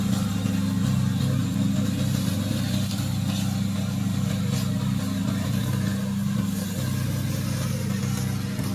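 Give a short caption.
Engine of a remote-controlled tracked mower running steadily under load as it mows through tall weeds.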